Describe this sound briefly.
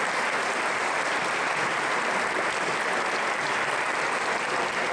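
Audience applauding, a dense, steady clapping that holds throughout.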